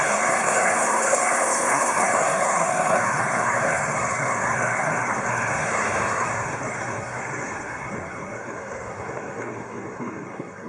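Airbus A340-300's four CFM56 turbofans at takeoff power during the takeoff roll: a loud jet roar with a high whine. About halfway through it begins to fade steadily as the airliner moves away down the runway.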